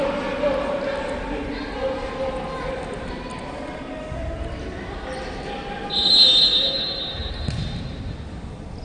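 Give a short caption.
A futsal ball bouncing and players' shoes on a wooden sports-hall floor, with voices echoing around the hall.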